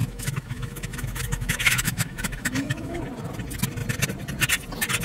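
Screwdriver turning screws out of the plastic underside of a Plarail toy train car: faint scraping and clicking, in a few short clusters.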